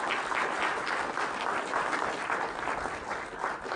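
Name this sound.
audience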